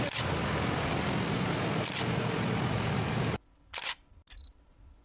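Camera shutter clicks, three sharp ones about two seconds apart, over a low background noise that cuts out about three and a half seconds in.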